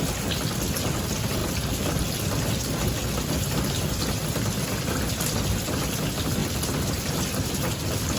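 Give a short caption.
Steady rain falling: an even hiss with many small drop ticks.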